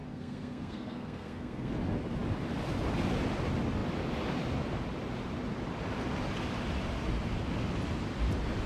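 Sea waves surging and washing against the concrete tetrapods of a breakwater, with wind rumbling on the microphone. The wash swells up about two seconds in and stays full.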